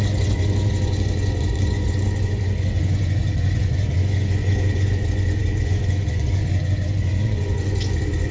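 Oldsmobile 442's 455 cubic-inch V8 idling steadily at the exhaust tip, loud, with the uneven beat of its Mondello performance cam plainly audible through the long-tube headers and exhaust.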